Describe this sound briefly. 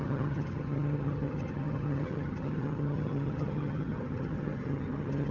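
Airport terminal ambience: a steady low hum over an even wash of background noise.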